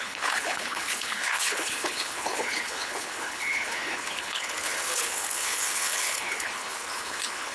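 An angler wading and playing a hooked tench on rod and reel: scattered clicks and water sounds, with one louder knock about one and a half seconds in. Short bird chirps come through now and then.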